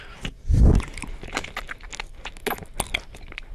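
Wet mouth sounds close against the silicone ear of a 3Dio binaural microphone: a steady stream of small, sticky clicks and smacks from licking and nibbling the ear, with one louder, deeper burst about a second in.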